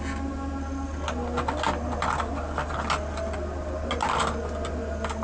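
Scattered light clicks and taps of small tools and objects being handled on a workbench, with a louder clatter about four seconds in, over a steady low hum.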